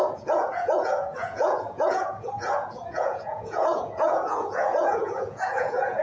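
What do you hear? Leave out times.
Several dogs barking without letup in a row of animal-shelter kennels, the barks rapid and overlapping.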